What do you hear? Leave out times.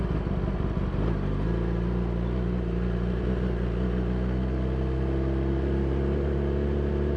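Kawasaki ZX-10R inline-four sportbike engine and exhaust under way.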